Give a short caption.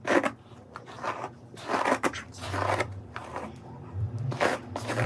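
A paddle hairbrush dragged through long, tangled hair.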